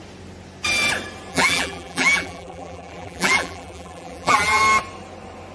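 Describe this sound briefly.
Handheld strapping tool's motor whining as it tensions plastic strap around a bale.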